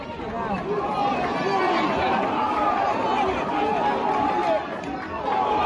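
Football crowd in the stands: many voices at once, a steady babble of fans calling and chattering.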